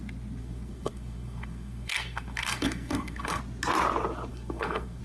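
Handling noise from a 3D-printed plastic prosthetic hand pressed and flexed against a wooden tabletop: a few faint ticks, then irregular clicks and knocks from about one and a half seconds in, busiest a little past the middle.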